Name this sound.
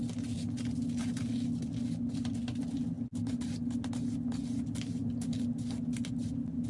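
sink tap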